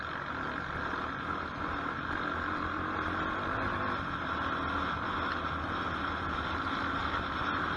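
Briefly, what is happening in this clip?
Quad bike engine running as the ATV rides over rough dirt and grass, its pitch rising and falling a little with the throttle.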